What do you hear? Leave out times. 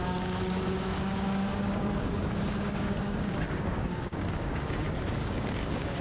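Onboard sound of a 125cc TaG two-stroke kart engine at racing speed.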